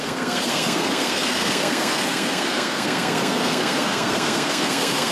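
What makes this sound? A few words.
ocean waves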